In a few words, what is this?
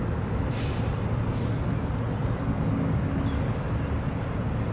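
cargo ship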